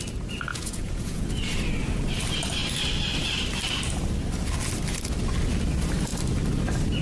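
Nature-film ambience under fiddler crab footage: a steady low rumble with scattered small clicks and scratching, and a couple of short high chirps.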